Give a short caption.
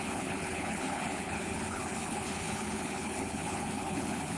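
Tracked Fieldking rice combine harvester running steadily.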